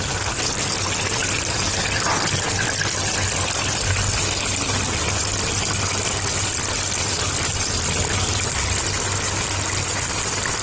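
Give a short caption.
Palak chicken curry boiling uncovered in a pan: a steady bubbling of the thin gravy.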